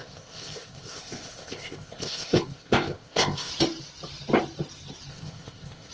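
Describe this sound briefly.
Chopped onion, tomato and green chilli sizzling in oil in a stainless steel pot while a steel ladle stirs them, clinking and scraping against the pot.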